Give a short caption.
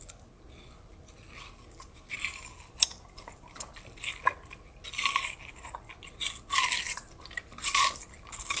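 A husky chewing a crunchy piece of food.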